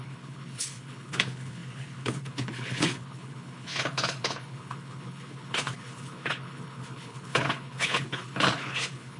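Hands handling small drone parts and double-sided tape: scattered light clicks and rustles, a dozen or so, over a steady low hum.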